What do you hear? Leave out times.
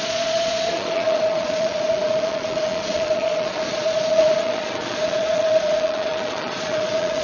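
Vacuum cleaner running with a steady high whine and rushing air, sucking through the bare wand with the carpet beater attachment taken off as the wand is drawn over a cat's fur. The whine dips briefly now and then.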